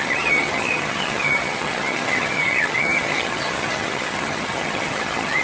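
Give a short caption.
Pot of crabs at a rolling boil over an open wood fire: a steady hiss.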